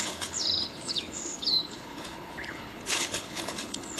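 Dry twigs snapping and dead leaves rustling as kindling is broken and packed into a metal fire pit by hand: two sharp snaps, the second near the end the louder. In between, a few short high bird chirps.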